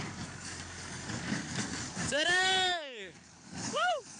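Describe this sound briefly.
Tractor engine running as a tractor with a trailer drives along a dirt track, with wind and handling noise on the microphone.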